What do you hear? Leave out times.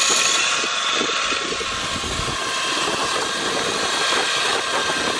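A 2500 lb electric ATV winch on a truck bumper, running and reeling in its cable under load, with a steady motor-and-gear whine.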